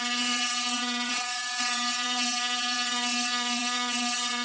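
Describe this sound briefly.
TackLife PT01B 12-volt multi-tool with its detail-sander head.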